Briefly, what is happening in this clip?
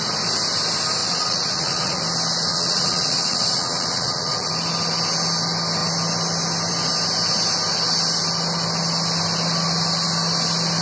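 Airbus A340 jet engines at taxi idle as the airliner rolls across the apron: a steady high-pitched whine and hiss over a steady low hum.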